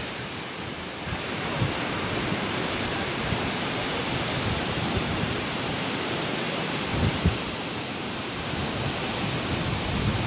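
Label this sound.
waterfall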